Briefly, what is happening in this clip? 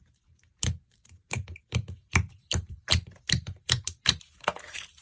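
Hands squeezing and kneading thick slime with red textured pieces mixed in. It gives a run of irregular sticky crackles and pops, louder in clusters.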